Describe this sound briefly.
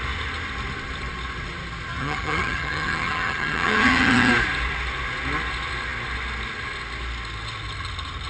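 Snowmobile engine running under load on a trail.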